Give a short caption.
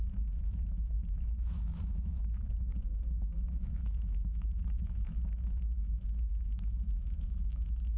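Wind buffeting the microphone of a camera carried on a moving bicycle: a loud, steady low rumble, with scattered small clicks and rattles over it.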